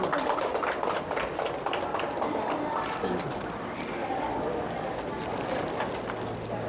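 Indistinct chatter of a small gathering of people, with a flurry of sharp taps or claps through the first half that thins out about three seconds in.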